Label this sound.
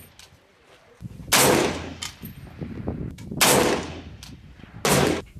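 rifle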